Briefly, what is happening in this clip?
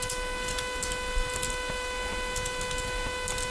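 A steady electrical hum with a high whine in it, and faint, scattered clicks of a computer keyboard as a command is typed.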